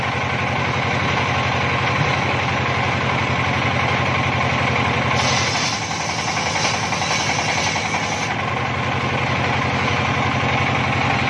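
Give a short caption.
Engine-driven homemade table circular saw running steadily while ripping a teak log lengthwise.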